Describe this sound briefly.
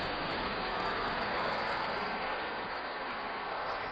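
A large mass of burning matches flaring up in one loud, steady rushing whoosh of flame.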